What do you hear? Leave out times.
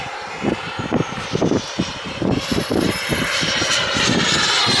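Model jet's Merlin 140 turbine flying overhead.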